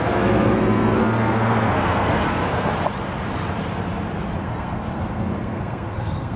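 Road traffic passing close by. A vehicle's engine hum and tyre noise are loudest in the first two seconds, then ease into steady road noise.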